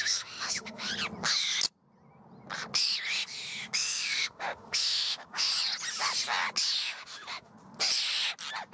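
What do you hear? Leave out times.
A flock of apostlebirds calling close by: harsh, rasping calls one after another, several birds overlapping.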